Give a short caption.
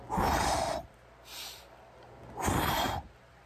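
A man breathing hard close to the microphone while doing push-ups.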